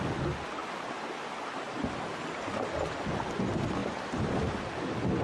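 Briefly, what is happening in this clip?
Shallow river rapids rushing steadily over rocks, with gusts of wind buffeting the microphone as low rumbles several times.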